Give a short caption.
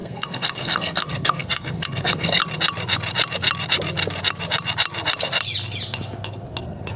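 A metal spoon clinking and scraping against a steel kadai as eggs are stirred in it. The pan rings at each quick strike.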